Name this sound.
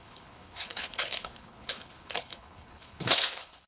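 battery pack parts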